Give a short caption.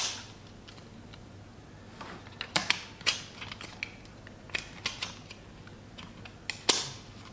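Irregular sharp clicks and light taps of small hard parts being handled on an opened laptop around its RAM slot.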